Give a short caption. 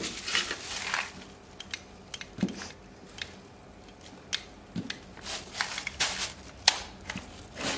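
Thin plastic bags crinkling and rustling as they are handled, in bursts, with several sharp clicks.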